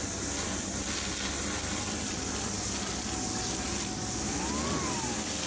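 Gas string trimmer running steadily, its engine note under the hiss of the line cutting through ivy.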